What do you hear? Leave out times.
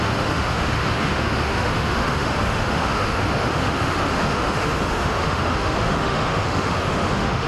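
Single-engine light aircraft's piston engine and propeller running steadily, with loud wind rush over an outside-mounted microphone, as the plane comes in to land and rolls along the runway.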